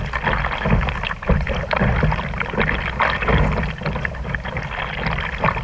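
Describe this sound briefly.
Water splashing and lapping around a plastic sit-on-top kayak as it is paddled.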